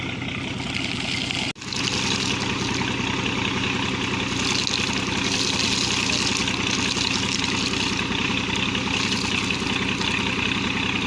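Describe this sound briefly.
Air compressor engine running steadily while compressed air forces water and sludge up out of a borewell casing, with a hissing, splashing rush of air and water over the engine.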